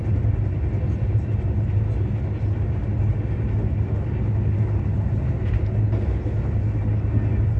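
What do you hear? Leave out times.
Steady running noise of a moving Indian Railways passenger train heard from inside the coach: a continuous low rumble of wheels on the rails.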